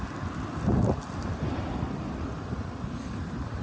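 Wind on a phone microphone: a steady low rumble, with a brief louder swell about a second in.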